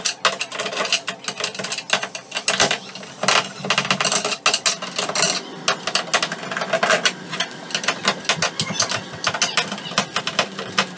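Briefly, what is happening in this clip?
Hand screwdriver undoing the screws on an LCD TV's plastic back cover: a busy run of small clicks, ticks and scrapes.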